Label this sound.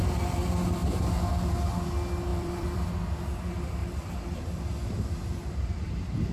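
freight train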